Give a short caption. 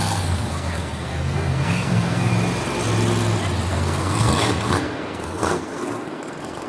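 Dragon monster truck's supercharged V8 engine revving up and down as the truck drives and manoeuvres on the dirt.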